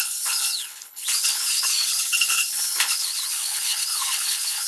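Angle grinder whining as its disc is worked against the topper's steel deck, the pitch wavering with the load. About a second in it winds down briefly, then spins straight back up.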